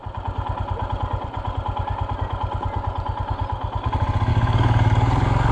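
Motorcycle engine idling with a steady, rapid low beat, getting louder about four seconds in.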